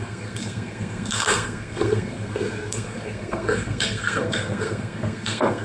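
Close eating sounds of someone chewing a mouthful of rice and fish: scattered mouth clicks and smacks, the loudest about a second in.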